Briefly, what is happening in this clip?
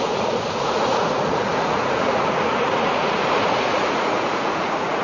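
Surf washing onto a sandy beach: a steady rush of waves, with wind blowing on the microphone.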